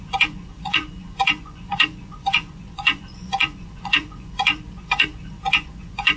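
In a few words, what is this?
clock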